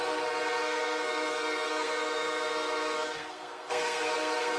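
Ice hockey goal horn blowing loudly: one long blast of about four seconds, a brief drop, then a second blast.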